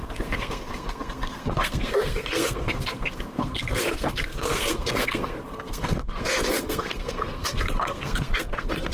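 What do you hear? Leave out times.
Close-miked eating of glazed pig's trotters: chewing, biting and lip smacks in a dense, irregular stream of small clicks and smacks.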